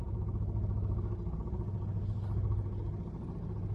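Outboard motor running steadily at low speed on an inflatable raft, still warming up. The hull is moving in displacement mode, not yet planing.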